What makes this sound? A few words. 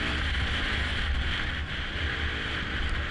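dirt bike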